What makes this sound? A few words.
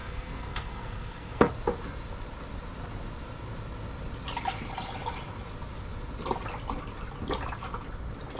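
pouring liquid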